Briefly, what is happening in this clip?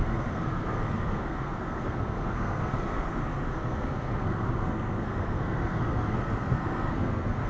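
Car cruising at about 59 mph, heard from inside the cabin: steady, even road and engine noise, deepest in the low range, with no changes or separate sounds.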